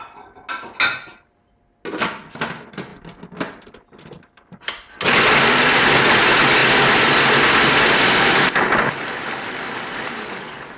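Electric food chopper chopping vegetables: the motor starts suddenly about four and a half seconds in and runs loud and steady for about three and a half seconds. It is then switched off and winds down, fading out over the next couple of seconds. Before it starts, a scatter of clicks and clinks as the jar is handled and set in place.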